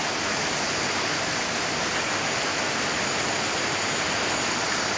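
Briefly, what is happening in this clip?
Steady, unbroken rushing of a waterfall.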